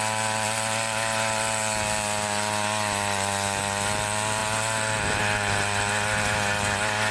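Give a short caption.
Petrol mini weeder (a small two-stroke-engined tiller) running hard while tilling soil, its engine note wavering up and down as the tines dig in.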